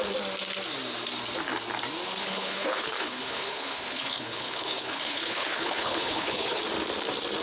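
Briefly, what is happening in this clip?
Bagless upright vacuum cleaner running over carpet, its motor pitch dipping and rising as it is pushed back and forth. It gives several bursts of rustling and rattling as shredded tissue paper is sucked up into the clear bin.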